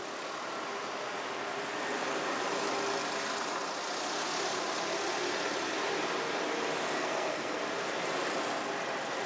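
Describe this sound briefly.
Steady road traffic noise, vehicles running past in a continuous hum.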